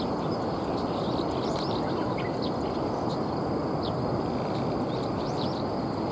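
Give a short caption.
Steady outdoor background hiss with many short, high chirps of small birds scattered through it, and a few brief thin whistles.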